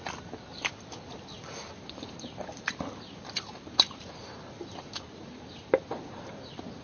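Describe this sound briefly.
Close-up eating sounds: chewing, lip smacks and small wet clicks as rice and chicken are eaten by hand, with fingers mixing rice on a steel plate.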